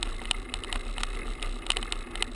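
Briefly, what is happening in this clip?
Handlebar-mounted action camera tied on with a shoelace, vibrating and rattling against the bar of a road bike on a rough paved climb, heard as many small clicks over road and tyre noise.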